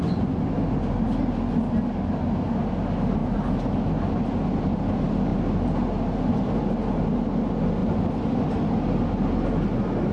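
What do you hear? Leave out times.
Tram running along the track: a steady rumble of wheels on rails.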